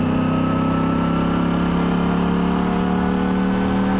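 Sport motorcycle engine running steadily while cruising in highway traffic, its pitch easing down slightly, over a steady hiss of wind and road noise.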